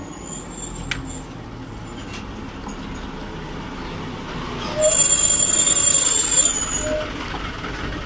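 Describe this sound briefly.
Passing road traffic.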